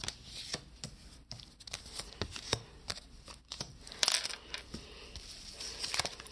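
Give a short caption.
Tarot cards being handled and laid out.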